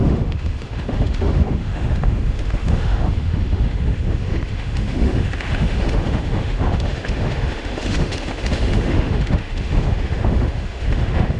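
Wind buffeting the action camera's microphone while a mountain bike rolls down a loose, rocky dirt trail, the tyres crunching over gravel with scattered clicks and rattles from the bike.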